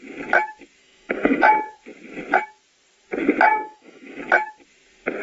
Sarajevo, Old town, Clockwork tower - Heartbeats of Sarajevo
Just being inside the clockwork tower in order to record the sound of the clockwork mechanism was a big honor for me. I recorded the sound with my TASCAM DR 1 and I used contact microphone.